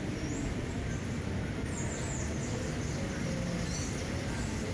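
Steady background noise with several faint, short, high chirps falling in pitch, from small birds.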